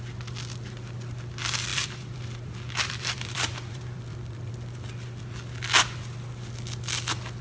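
A wet, soapy kitchen sponge with a scouring layer being torn apart by hand. There are several short ripping tears, the sharpest about six seconds in.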